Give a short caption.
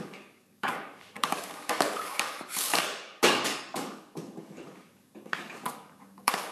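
Hockey snap shots off a plastic shooting board with an Easton Synergy EQ50 stick.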